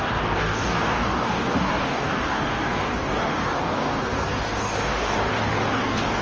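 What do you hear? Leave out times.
UK police car siren in traffic.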